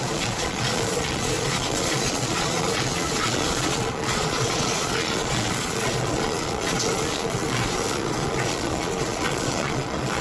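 Milk squirting into a steel bucket, stream after stream, as a buffalo is milked by hand.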